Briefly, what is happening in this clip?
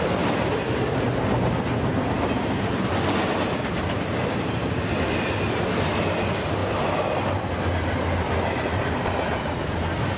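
A CN double-stack intermodal freight train of container well cars rolling past close by. It makes a steady loud rumble and rattle of steel wheels on rail, broken by irregular clicks as the wheels cross rail joints.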